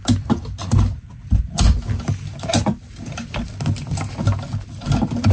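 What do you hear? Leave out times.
Gloved hands pushing plastic fuel hoses and wiring onto a fuel pump module: irregular plastic clicks, knocks and rustling.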